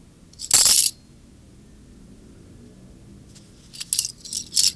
Sound effects > Other
Drop handcuffs in a carpet and manipulation with variations. Comica VM30 microphone and Zoom H6 Essential recorder.